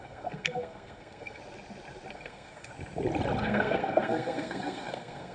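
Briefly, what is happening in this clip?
Scuba diver's exhaled bubbles from the regulator, heard underwater.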